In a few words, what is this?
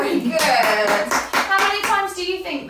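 clapping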